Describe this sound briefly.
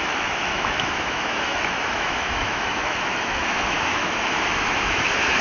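Sea surf breaking and washing up a beach, a steady rushing noise.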